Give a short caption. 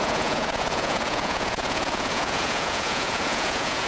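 Self-Defense Force helicopter running at close range: a steady, loud din of rotor and engine noise that does not let up.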